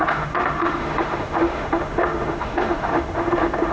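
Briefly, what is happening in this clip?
Irregular light clicking and tapping of a hand tool and bit turning out the Torx bolts on a Lada Priora's timing belt cover, with small metal and plastic knocks from the work.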